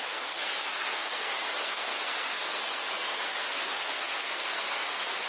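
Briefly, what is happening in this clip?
Rain falling steadily: an even, unbroken hiss, mostly high with little low rumble.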